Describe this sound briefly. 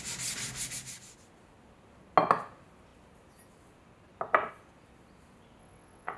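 Rapid back-and-forth hand sanding of a curved metal strip held in a vise.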